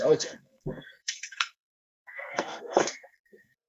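A short spoken 'okay' and a quiet mumble, with a soft knock and a few light clicks from handling paintball marker parts.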